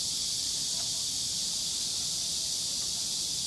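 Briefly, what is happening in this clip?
Steady outdoor ambience: a constant high-pitched hiss with a low rumble, the sound of wind on the microphone, unchanging throughout.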